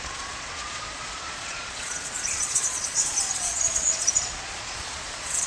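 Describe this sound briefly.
Low rumble of a diesel railcar moving slowly through the points, with a distant siren wailing slowly up and down.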